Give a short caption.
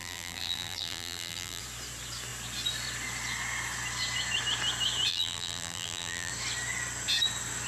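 Outdoor village ambience: small birds chirping and calling in short, scattered notes.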